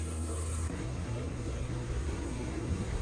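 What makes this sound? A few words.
aircraft cabin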